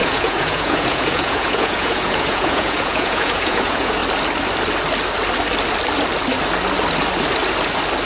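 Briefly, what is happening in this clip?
Shallow rocky creek running steadily, water splashing and gurgling over stones and a fallen branch in a small riffle.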